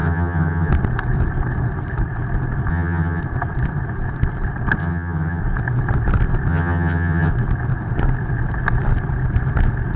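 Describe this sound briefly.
Steady wind rumble and wet-road tyre noise picked up by a camera riding along on a bicycle, with scattered small clicks.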